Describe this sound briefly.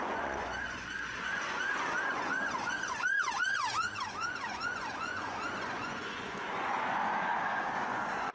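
Emergency vehicle sirens: the Audi A6 Avant doctor car's fast yelp.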